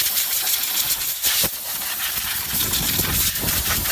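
Compressed-air blowgun on an air hose hissing in a strong blast, blowing dirt and debris off a Cummins diesel's valve cover, with a short break about one and a half seconds in.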